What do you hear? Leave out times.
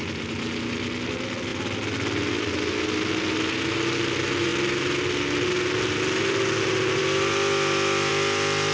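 Engine of a competition pulling vehicle running hard at full throttle under load, over steady noise.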